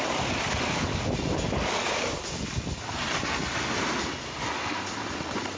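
Wind buffeting the microphone while moving down a ski slope, with a surging hiss of edges scraping over packed snow. It is loudest in the first two seconds or so.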